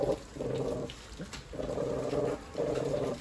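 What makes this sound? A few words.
puppy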